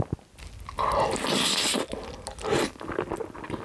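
Close-miked eating sounds: wet chewing and mouth clicks, with a loud burst of noise about one and a half seconds in, then slurping a mouthful of rose-sauce spaghetti near the end.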